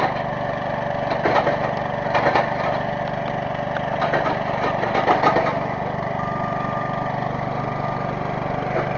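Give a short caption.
An engine running steadily.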